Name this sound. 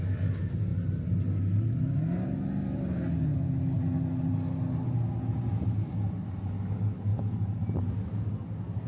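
car engine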